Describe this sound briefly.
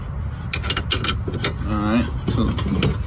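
Scattered metallic clicks and knocks as a coilover strut is worked into the steering knuckle and its first bolt is fitted, over a steady low hum.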